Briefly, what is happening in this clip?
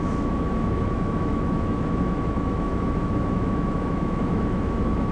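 Cabin noise at the back of a 1996 Nova Bus RTS, its rear-mounted Cummins C8.3 diesel engine running steadily, with a constant high whine over the engine sound.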